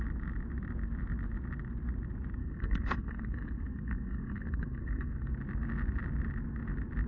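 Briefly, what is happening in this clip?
Steady wind and road rush on the microphone of a camera mounted on a moving vehicle.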